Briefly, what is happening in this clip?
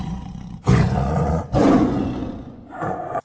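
A tiger roaring.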